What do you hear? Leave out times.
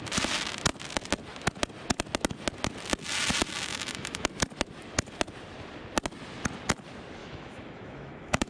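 Consumer aerial fireworks going off in quick succession, a dense run of sharp bangs and pops with several short stretches of hissing crackle.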